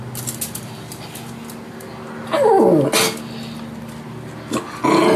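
Chihuahua growling: a growl that falls in pitch about two and a half seconds in and ends in one sharp snort, then louder steady growling from about five seconds in.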